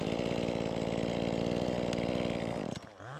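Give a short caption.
Stihl chainsaw running while branches are cut from a Sitka spruce.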